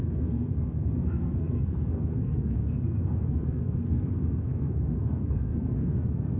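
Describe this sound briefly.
Steady low rumble of airflow and engines heard inside the cabin of an Airbus A330-900neo descending on approach.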